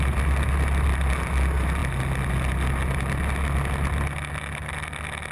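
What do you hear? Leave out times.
Rental go-kart's engine running hard through a lap, heard onboard from a camera mounted on the kart.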